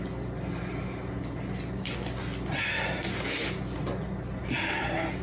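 A man breathing hard between sets of burpees, with two loud breaths, one about halfway through and one near the end, over a steady low hum.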